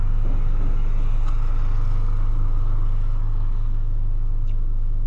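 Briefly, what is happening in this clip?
The VW Polo's 1.6 four-cylinder engine idling steadily, heard from inside the cabin.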